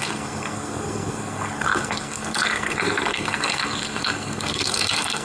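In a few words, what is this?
pouring liquid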